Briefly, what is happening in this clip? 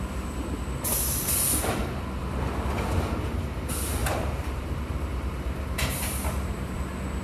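M&R Stryker automatic screen printing press running.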